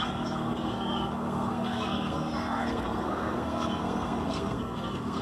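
A steady low engine hum under a broad rushing noise, easing off briefly near the end, with short bird chirps and calls over it.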